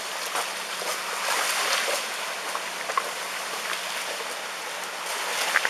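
Tsunami floodwater streaming along the ground: a steady rushing hiss that swells about two seconds in, with a few faint clicks.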